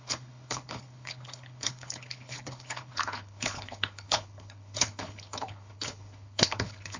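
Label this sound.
slime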